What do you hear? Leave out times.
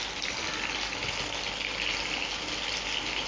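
Marinated mackerel shallow-frying in hot coconut oil, the oil sizzling with a steady, fine crackle.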